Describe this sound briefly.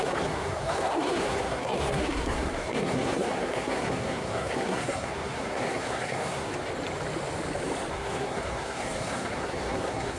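A shallow stream running steadily.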